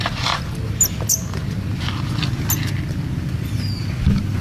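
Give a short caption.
Baby macaque making small squeaks and clicks while sucking at a milk bottle, over a steady low rumble.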